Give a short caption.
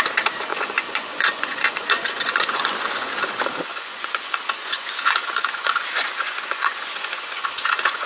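Screwdriver working the screws out of a Sony DVP-NS530 DVD player's sheet-metal case: a long run of small metallic clicks, ticks and scrapes.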